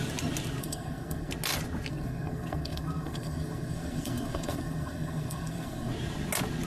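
Hand tools clicking and tapping against a chainsaw and a metal workbench during reassembly, with one sharp clack near the end, over a steady low hum.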